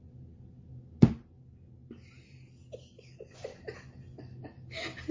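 A single sharp smack of a palm on the plastic opener cap of a Ramune soda bottle about a second in, an attempt to force the glass marble seal down into the bottle. Laughter and giggling follow in the second half.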